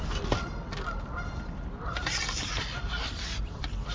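Geese honking several times, with a brief rustle about two seconds in.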